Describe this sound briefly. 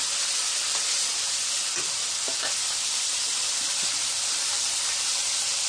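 Turmeric-coated fish sizzling steadily as it shallow-fries in hot oil in an aluminium kadai.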